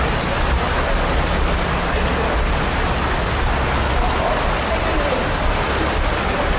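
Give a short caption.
Steady rush of flowing stream water, an even hiss with a low rumble underneath, from the Cheonggyecheon creek.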